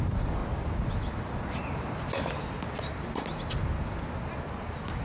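Tennis ball impacts on an outdoor hard court: a few sharp, separate knocks, the two loudest about two and three seconds in. Wind rumbles on the microphone, strongest near the start.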